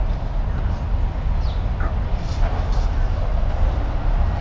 Schinkestraße, Berlin - playground ambience
playground Schinkestr. ambience in pandemic lockdown
(Sony PCM D50, AOM5024)
Berlin, Germany, 28 December 2020, 10:55